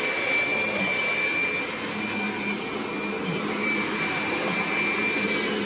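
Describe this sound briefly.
Kirby Sentria upright vacuum cleaner running over shag carpet: a steady motor hum with a high whine on top, the hum dipping briefly in pitch a few times.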